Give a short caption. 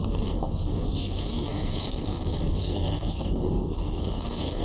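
Satin gift ribbon rustling and swishing as hands fold, loop and pull it into a bow.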